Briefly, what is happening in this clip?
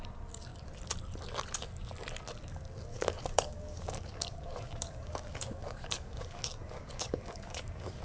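A person biting and chewing chicken leg curry.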